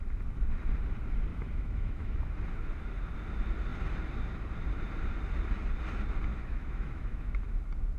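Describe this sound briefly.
Wind rushing over a helmet-mounted action camera's microphone while riding a road bike, a steady rumbling rush with the bike's running noise underneath.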